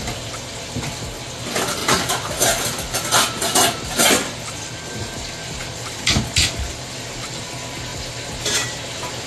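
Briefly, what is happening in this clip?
Kitchenware handled at the stove: dishes, pots and utensils knock and clink now and then.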